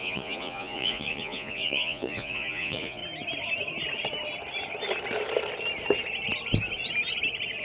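A brood of young turkey poults peeping continuously, many short, high chirps overlapping.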